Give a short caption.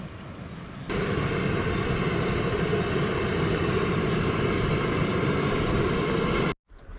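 Steady rushing water across several cut-together shots.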